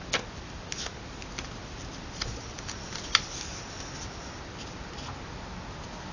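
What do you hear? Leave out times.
Paper strip being folded and creased by hand: scattered sharp crinkles and taps as the folds are pressed.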